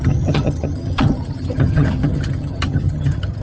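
A cast net full of herring being lowered into a cooler: irregular knocks, taps and rattles as the net's lead weights and the flapping fish hit the cooler and boat, over a low steady rumble.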